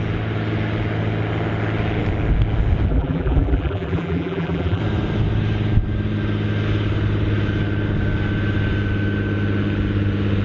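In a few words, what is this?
tractor engine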